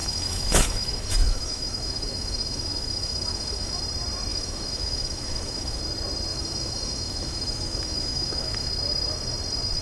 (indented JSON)
{
  "title": "Entoto, Addis-Abeba, Oromia, Éthiopie - forestfish",
  "date": "2011-11-13 15:43:00",
  "description": "Eucalyptus trees on the hills of Entoto(ge'ez : እንጦጦ)\nreaching for the forestfish",
  "latitude": "9.09",
  "longitude": "38.76",
  "altitude": "2883",
  "timezone": "Africa/Addis_Ababa"
}